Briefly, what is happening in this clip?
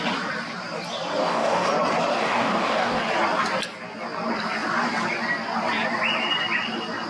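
Outdoor tree-canopy ambience: a steady, high-pitched insect drone runs throughout.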